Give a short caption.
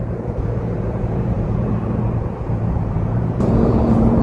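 A vehicle's engine running, a steady low hum with road noise.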